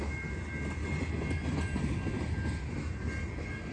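Freight train of covered hopper cars rolling past close by: a steady rumble and clatter of steel wheels on the rails, with a steady high-pitched tone above it.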